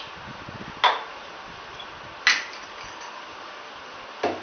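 Bar tools and bottles being handled on the counter: three sharp clinks of metal and glass about a second and a half apart, the last one heavier and doubled, as a steel jigger, shaker tin and liqueur bottles are set down and picked up between pours.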